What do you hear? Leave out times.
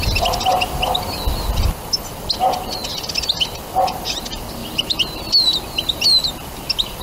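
Small finches, Eurasian siskins and European goldfinches, twittering and chirping in short high calls around a songbird trap cage.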